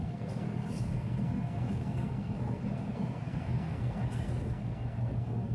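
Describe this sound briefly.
Trotro minibus heard from inside the passenger cabin while on the move.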